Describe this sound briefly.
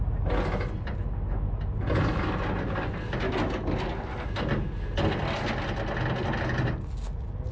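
Steel load-securement chains being pulled over a steel beam and along a flatbed trailer.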